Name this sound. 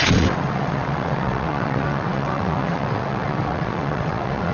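thump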